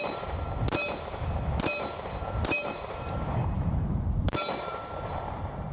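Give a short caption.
Six shots from a Kahr CM9 9mm pocket pistol, each hit answered by the ringing clang of a steel target.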